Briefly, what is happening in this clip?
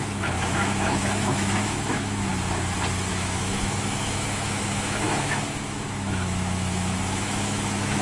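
Komatsu PC300 excavator's diesel engine running, its pitch rising and falling under changing hydraulic load as it digs and swings, with loose coal clattering as it is dug and dumped into a dump truck's steel bed.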